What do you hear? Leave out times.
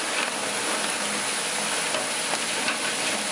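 LHS600 single-shaft shredder's rotor tearing up scrap pieces in its hopper: a loud, steady, dense crackling and rattling with scattered sharper clicks.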